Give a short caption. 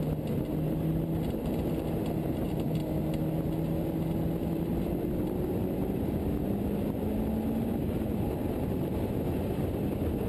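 Honda S2000 four-cylinder engine of a Westfield clubman car at racing speed, heard from its open cockpit: the engine note rises and falls with throttle and gear changes through corners, over a steady rush of wind and road noise.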